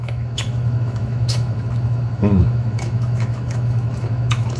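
Close-miked mouth sounds of eating: wet smacks and sharp lip clicks scattered through, as he chews and licks sauce from his fingers, with a brief low hummed sound about halfway and a steady low hum underneath.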